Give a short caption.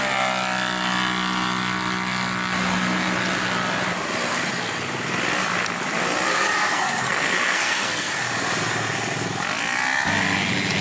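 Several UTV race engines running hard, revving up and down so the pitch keeps rising and falling as the side-by-sides race and pass.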